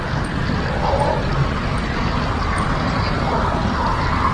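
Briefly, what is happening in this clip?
Steady rushing noise of riding a bicycle along a paved path.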